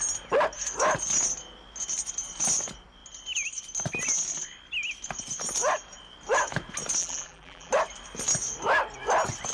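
A dog barking repeatedly, in short groups of two or three barks, with a few high chirps about three and a half to four and a half seconds in.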